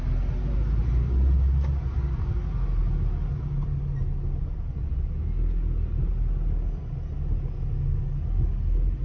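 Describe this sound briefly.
Low rumble of a car driving slowly along town streets, heard from inside the cabin: engine and road noise that swells and eases a little.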